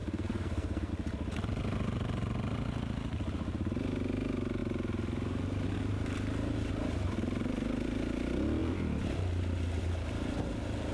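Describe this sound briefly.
Four-stroke single-cylinder dirt bike engine running close to the microphone while riding, its pitch rising and falling repeatedly as the throttle is opened and eased off.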